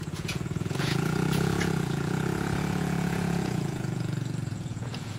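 Motor engine running with a fast, even pulse. It grows louder about half a second in, then slowly fades.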